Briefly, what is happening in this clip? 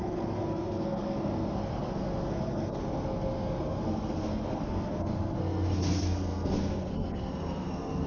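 Mercedes-Benz O 530 G Citaro articulated bus heard from inside the passenger cabin while driving: steady engine running with rattles from the interior fittings.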